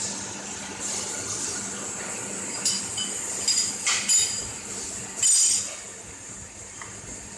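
Sharp metallic clinks of small metal parts being handled at a commutator moulding press, several in a cluster about three to four and a half seconds in, over a steady machine hum. A short, louder hiss follows about five and a half seconds in.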